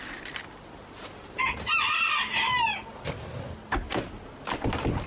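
A rooster crows once, a drawn-out call that falls away at the end. Then comes a run of sharp knocks and taps as the wooden coop door is worked by hand.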